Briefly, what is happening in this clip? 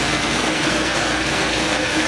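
MBO T49 buckle paper folder running at full speed on a letter fold.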